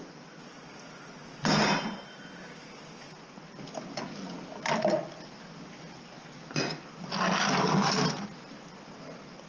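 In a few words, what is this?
scrap metal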